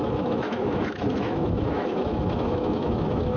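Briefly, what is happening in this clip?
Firewood splitter machine running steadily: a continuous mechanical drone with a few faint clicks and knocks as logs are handled on its steel table.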